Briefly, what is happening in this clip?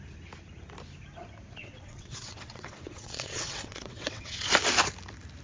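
Cardboard backing of a plastic blister pack being torn open by hand, in a few rough tearing bursts.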